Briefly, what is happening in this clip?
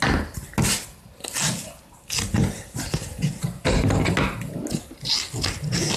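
Paper and a roll of Vertofix adhesive tape being handled on a cutting mat: irregular rustles, taps and clicks.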